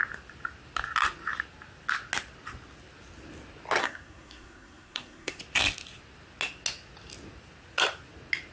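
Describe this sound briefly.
Plastic toy food and a plastic toy knife being handled and cut: irregular sharp clicks, taps and short scrapes of hard plastic on plastic.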